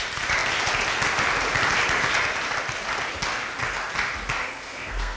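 Auditorium full of middle-school students applauding, a dense patter of hand claps that dies away over the last couple of seconds.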